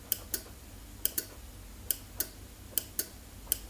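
A small switch wired to a Shelly 1's SW input being toggled on and off five times, faint sharp clicks in five pairs, the two clicks of each pair about a quarter second apart. It is the five-toggle sequence that resets the Shelly 1.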